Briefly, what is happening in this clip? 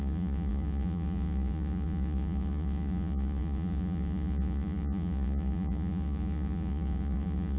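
Steady electrical mains hum on the audio line, a constant low buzz with a stack of evenly spaced overtones.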